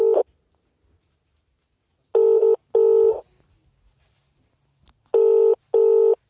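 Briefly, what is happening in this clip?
British telephone ringback tone heard through a phone's loudspeaker while a call rings out.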